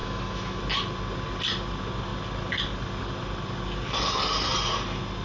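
A steady electrical hum with three short, separate clicks, then a man's breathy snore lasting about a second, a little past the middle.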